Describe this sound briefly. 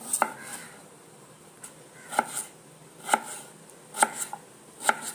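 Kitchen knife slicing through a raw potato and striking a wooden chopping board: five sharp chops.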